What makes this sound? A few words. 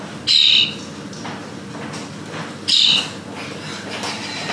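starling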